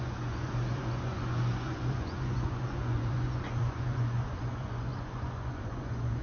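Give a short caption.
Steady low mechanical hum, like a distant engine, over a constant rush of outdoor background noise.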